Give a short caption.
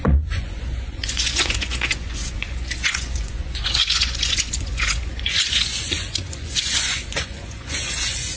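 Close-up handling sounds: objects being rubbed, scraped and set down.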